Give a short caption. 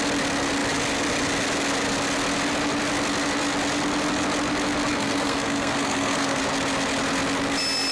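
RcTimer Spider quadcopter's brushless motors and propellers whining steadily in flight, with wind on the onboard microphone.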